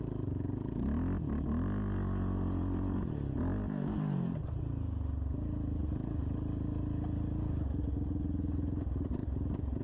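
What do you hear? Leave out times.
Yamaha Raptor 700R quad's single-cylinder engine, fitted with a full CT Racing exhaust, running while the quad is ridden. It holds a steady note for most of the time.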